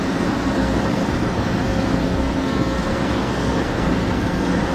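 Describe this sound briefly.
Toshiba BTD13 CNC horizontal boring mill running.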